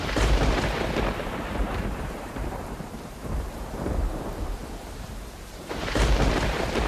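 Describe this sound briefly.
Thunder rumbling over steady rain, several rolls swelling and fading.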